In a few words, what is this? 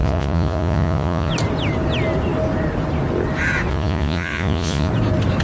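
crow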